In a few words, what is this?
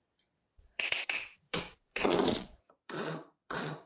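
filing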